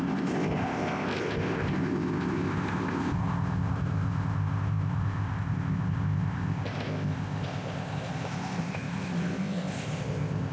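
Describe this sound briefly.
Several modified cars pulling away one after another, their exhaust notes climbing in pitch through the gears and dropping back at each change, overlapping as one car follows another.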